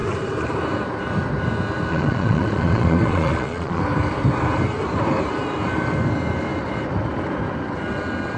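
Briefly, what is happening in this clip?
Sur-Ron X electric dirt bike's motor whining as it pulls away.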